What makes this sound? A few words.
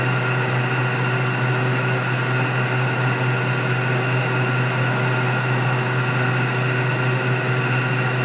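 RC truck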